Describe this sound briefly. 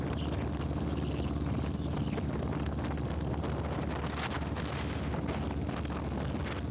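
Motorcycle engine running steadily while riding along in a group of motorcycles, heard from the rider's own bike.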